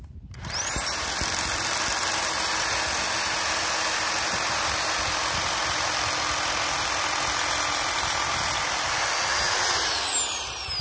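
Corded hammer drill boring into a concrete footing for an anchor bolt. The motor spins up about half a second in, runs steadily under load, then winds down and stops when the trigger is released near the end.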